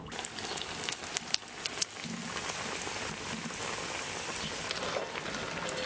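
Hot oil sizzling in a frying pan. Sharp crackles and pops come through the hiss for the first couple of seconds, then it settles into a steady, even sizzle.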